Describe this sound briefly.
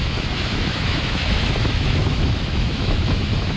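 Steady wind buffeting the microphone of a boat under way.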